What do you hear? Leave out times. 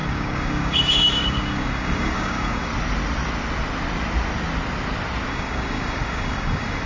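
City street traffic with idling and passing engines.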